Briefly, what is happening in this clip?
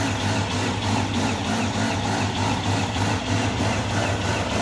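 Cordless drill running steadily under load as its bit bores the lock hole through a door, with a low motor hum and a faint even pulsing from the cut.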